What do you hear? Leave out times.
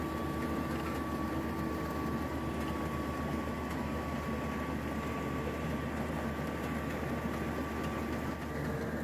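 Rice combine harvester running steadily: a constant engine drone with a steady high whine over it.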